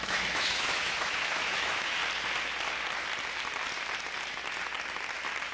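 Audience applauding: a dense, steady clapping that starts at once and eases off slightly toward the end.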